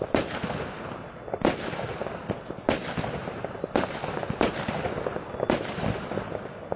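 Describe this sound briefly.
Aerial firework shells bursting overhead one after another, each sharp bang trailing off in a rolling echo.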